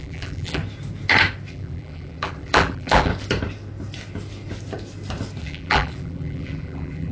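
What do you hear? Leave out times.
A metal knife and spatula cutting through baked lasagna in a glass baking dish, giving scattered clicks and knocks as the metal hits the glass.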